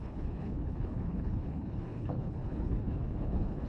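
Wind rushing over the camera microphone with the low, steady rumble of a mountain bike rolling fast over a dirt trail.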